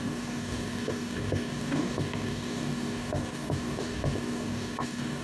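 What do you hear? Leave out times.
Spatula scraping and tapping against a black skillet as a cooked pancake-style cake is worked loose and slid out.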